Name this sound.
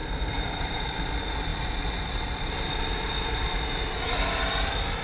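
model airplane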